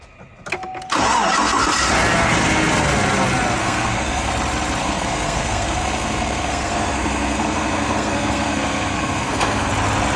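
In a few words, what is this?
truck engine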